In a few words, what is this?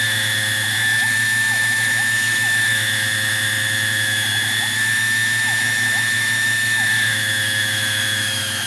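milling spindle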